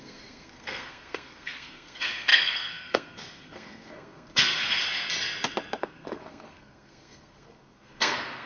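Footsteps on steel bar grating: irregular metallic clanks and knocks, with a few longer scuffing, rattling bursts as the grating is walked on.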